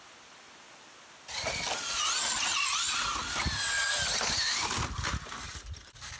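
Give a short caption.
Electric motor of a Traxxas Slash RC truck whining.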